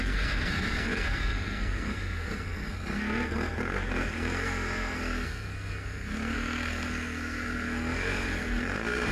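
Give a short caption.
Can-Am Renegade 1000 ATV's V-twin engine running while riding through snow. The engine note rises and falls with the throttle.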